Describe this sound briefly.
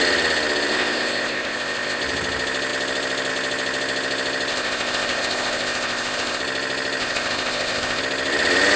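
A model five-cylinder radial engine (Rudy Kouhoupt Radial 5) running on compressed air.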